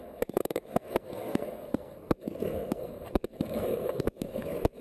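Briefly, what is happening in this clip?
Fireworks display heard at close range.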